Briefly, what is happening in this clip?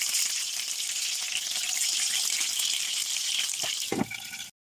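Curd-cheese pancakes sizzling in hot vegetable oil in a frying pan while they are turned over with a spatula.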